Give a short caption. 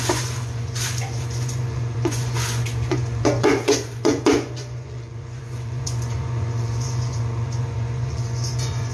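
Stainless steel mixing bowl knocking and scraping against a plastic basin as yellow glutinous rice is tipped out of it.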